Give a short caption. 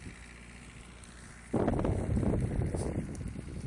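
A steady low mechanical hum, like an idling engine.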